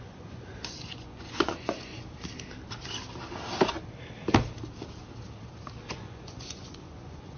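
Hands handling cardboard game components and plastic-bagged card packs in a cardboard game box: scattered light taps and short rustles, the loudest about four seconds in.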